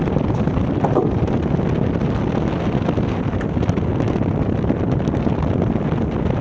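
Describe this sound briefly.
Wind buffeting the microphone and water rushing along the hull of a racing yacht under sail at speed, a steady loud noise.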